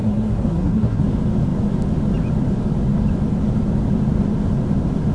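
A steady low rumbling noise with no distinct events in it.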